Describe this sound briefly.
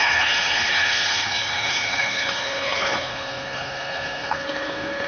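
Radio-controlled model aeroplanes flying overhead.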